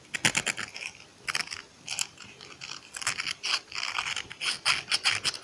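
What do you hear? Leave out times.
Crumpled plastic film crinkling and scratching close to the microphone: an irregular run of sharp crackles.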